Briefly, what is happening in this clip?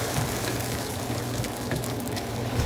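Spinach sizzling in a non-stick pan just after the burner is switched off.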